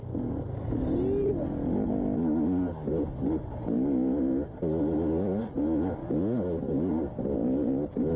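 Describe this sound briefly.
Dirt bike engine running close up, under load on a rough hill climb, its revs rising and falling continually.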